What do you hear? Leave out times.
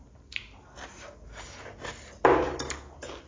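Close-miked eating sounds: chewing of momos and noodles with wet mouth smacks and clicks, in uneven spells.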